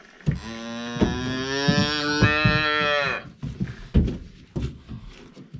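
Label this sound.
calf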